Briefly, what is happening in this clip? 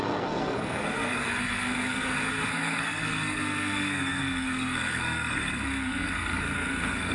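SK Modified race cars' V8 engines running at racing speed on a short oval, heard both from the track side and close up through an in-car camera.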